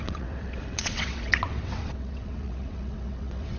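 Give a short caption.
Eggs cracked and dropped into a stainless steel mixing bowl.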